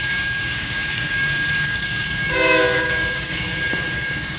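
Steady rain, with one short blast of an approaching CSX GE Dash 8-40CW diesel locomotive's air horn about two and a half seconds in.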